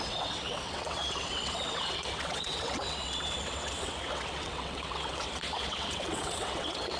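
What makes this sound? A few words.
water splashing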